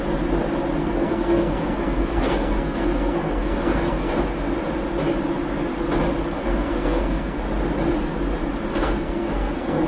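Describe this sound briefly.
JR Kyushu 817 series electric train running between stations, heard from inside the car: a steady rumble of wheels and running gear with a constant hum, and scattered sharp clicks over the rail joints.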